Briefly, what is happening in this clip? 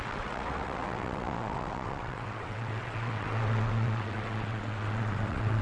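A motor vehicle passing on the road.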